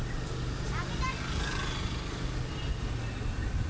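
Steady low rumble of street traffic and vehicle noise while moving along a road, with faint distant voices about a second in.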